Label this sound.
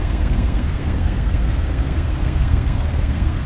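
rumble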